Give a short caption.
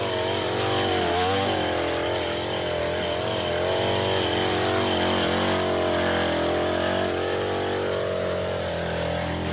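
Echo two-stroke string trimmer running at high revs as its line cuts grass, the engine pitch wavering up and down.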